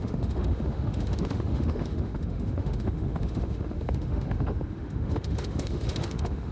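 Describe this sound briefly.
Wind rushing over the microphone and road rumble from a Hero electric scooter riding at about 40 km/h as it slows from its 48 km/h top speed, with scattered clusters of clicks and rattles.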